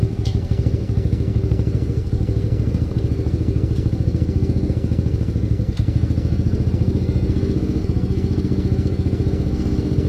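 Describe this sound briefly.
Dirt bike engine idling steadily at one even pitch, with a few faint clicks.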